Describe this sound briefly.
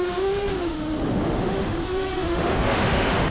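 Brushless motors and propellers of an FPV racing quadcopter whining, heard from on board the craft. The pitch swings up and down constantly as the throttle is worked through fast turns.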